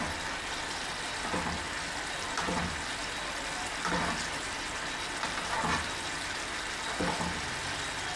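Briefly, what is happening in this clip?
Food sizzling in hot oil in a cooking pot, a steady hiss.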